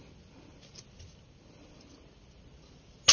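A taut marking string (chalk line) snapped once against a coconut palm log to mark a straight cut line: a single sharp crack about three seconds in, after a few faint ticks.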